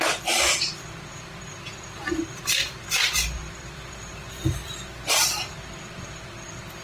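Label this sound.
tool handling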